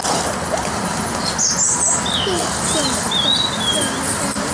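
Outdoor woodland background: a steady rush, with a small bird singing a few short warbled phrases from about two seconds in.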